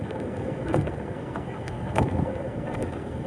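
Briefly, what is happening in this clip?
Wind buffeting the microphone on a small fishing boat at sea, with scattered light clicks and knocks from handling gear on board.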